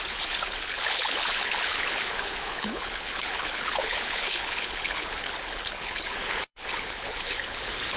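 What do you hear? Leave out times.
Ocean waves washing in and splashing at the shore, a steady rush of water broken by frequent small splashes.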